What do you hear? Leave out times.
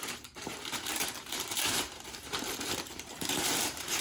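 Clear plastic bag crinkling as it is handled and pulled off a soft stuffed item.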